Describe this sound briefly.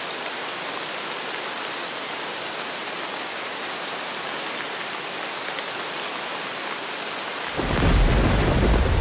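Heavy rain falling steadily.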